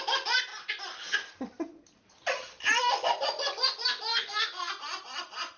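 A baby laughing hard in rapid, high-pitched runs of giggles, in two long stretches with a short break about one and a half seconds in.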